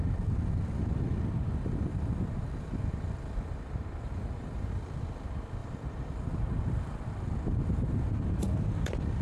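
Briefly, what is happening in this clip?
Softball bat hitting tossed softballs in batting practice.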